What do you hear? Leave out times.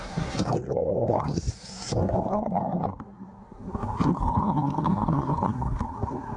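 Rushing, splashing pool water at the surface, heard close on an action camera.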